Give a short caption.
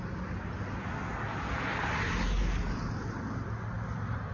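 Road traffic passing, one car or truck after another, each going by with a swell of tyre and engine noise.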